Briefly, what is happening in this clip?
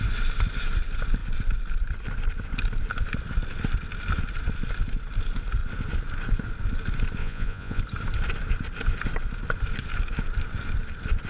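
Mountain bike ridden fast over a rough dirt single-track trail, heard from a chest-mounted camera: wind buffeting the microphone over the rumble and rattle of tyres and frame on uneven ground, with a steady high whine underneath.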